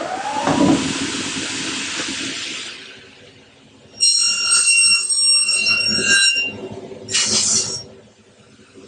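ATECH 22-inch aluminum upcut saw cutting an aluminum extrusion at 30 degrees. It opens with a pneumatic hiss and a rising whine as the blade spins up. About four seconds in comes a loud, high ringing screech for two and a half seconds as the carbide blade goes through the aluminum, then a short burst of air hiss about a second later.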